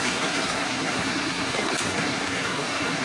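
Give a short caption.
Dashi soaking water with kelp and dried sardines being poured into an aluminium saucepan: a steady splashing pour. A few light clicks and taps come through as the pour goes on.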